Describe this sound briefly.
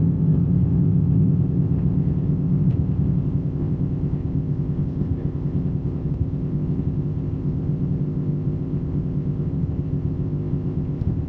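Steady low rumble inside the cabin of a Boeing 777: engine and airflow noise heard from a window seat over the wing, with the flaps extended on approach to landing.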